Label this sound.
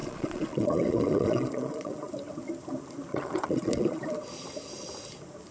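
scuba bubbles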